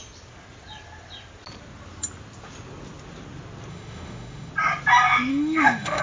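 A rooster crows once, starting a little past four and a half seconds in, a single loud call that lasts about a second and a half.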